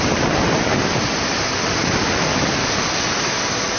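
Steady hiss from a CNC mill's coolant spray nozzle while the end mill rough-cuts a tellurium copper button post.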